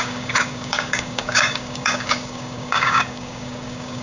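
Wooden spatula scraping and tapping as ground green masala paste is cleared from the grinder jar into a cooking pot: about a dozen short, sharp strokes over the first three seconds, then they stop.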